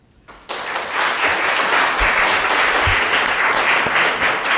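Audience applauding, starting about half a second in after a brief hush.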